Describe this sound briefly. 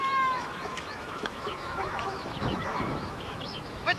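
Many wild birds calling at once, short chirps and whistles overlapping throughout.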